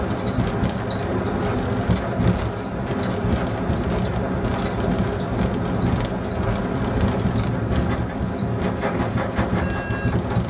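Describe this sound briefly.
ČD class 854 diesel railcar running at speed, heard from its driving cab: a steady engine hum over the rumble and clicking of the wheels on the rails.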